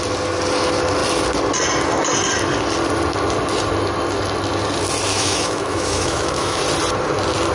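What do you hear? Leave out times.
Vegetable omelette batter frying on a hot non-stick tawa with a steady sizzle, while a wooden spatula scrapes and folds it against the pan.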